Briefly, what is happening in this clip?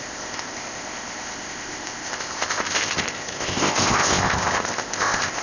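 Steady low electrical hum.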